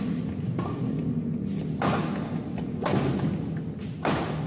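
Badminton rackets hitting a shuttlecock back and forth in a doubles rally: three sharp hits about a second apart in the second half, with lighter taps before them, each echoing briefly in the hall.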